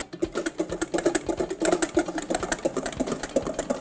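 Wire whisk beating sabayon in a stainless steel bowl over a pot of hot water: a fast, steady run of strokes clattering against the metal. The egg-yolk sabayon has bound and is thick and foamy, nearly done.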